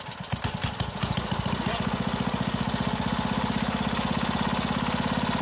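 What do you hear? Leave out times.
Wisconsin ACN single-cylinder air-cooled engine on a Le Trac walk-behind crawler, pull-started on half choke.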